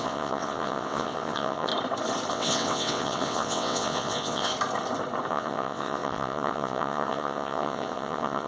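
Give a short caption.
Fish frying in hot oil.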